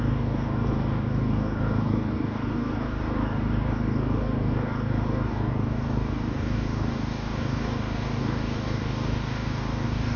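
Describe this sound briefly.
1979 Sears GT16 lawn tractor's engine running at a steady speed while the tractor drives along a dirt track.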